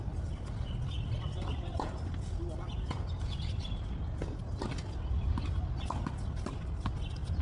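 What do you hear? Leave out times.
Tennis rally on a hard court: tennis balls being struck by rackets and bouncing, a string of sharp pops at irregular intervals over a low steady rumble.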